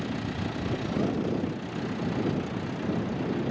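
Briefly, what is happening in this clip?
John Deere 6140D tractor's four-cylinder turbocharged diesel engine running as the tractor drives slowly around.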